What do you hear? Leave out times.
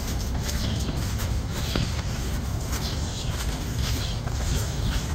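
Footsteps on a concrete sidewalk, a run of light ticks over a steady low rumble, with faint chirps of small birds now and then.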